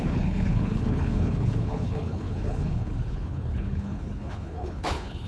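Low, steady motor-vehicle engine and traffic rumble that slowly fades, with one sharp click about four and a half seconds in.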